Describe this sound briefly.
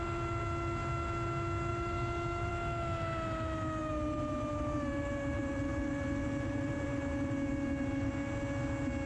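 FPV quadcopter's motors and propellers whining at a steady pitch.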